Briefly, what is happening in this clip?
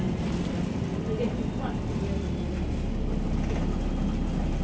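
Cabin noise of a MAN NL202 city bus on the move: the steady low drone of its diesel engine and drivetrain with road noise.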